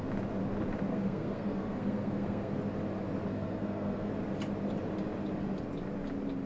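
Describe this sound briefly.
Car engine and tyre noise heard from inside the moving car, running steadily and dropping slightly in pitch as the car slows down.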